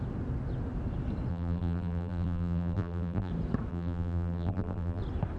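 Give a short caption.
A steady low engine-like rumble, with a basketball bouncing and thudding on an outdoor court in irregular sharp knocks.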